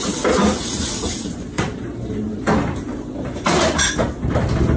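Kitchen clatter: about five separate knocks and clinks of kitchenware being handled.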